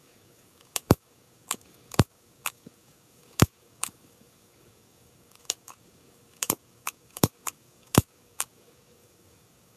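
A string of sharp, irregular clicks, some much louder than others, from small parts and tools being handled.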